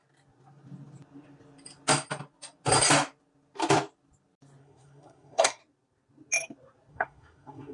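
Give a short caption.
Dirty dishes being cleared from a stone countertop: ceramic plates, metal spoons and drinking glasses clatter and clink as they are picked up and stacked, in irregular bursts with short pauses between.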